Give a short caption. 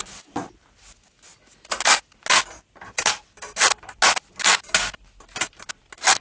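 Hands handling packaging and machine parts during assembly.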